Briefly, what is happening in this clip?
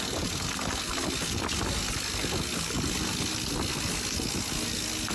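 Mountain bike rolling fast down a dirt forest trail.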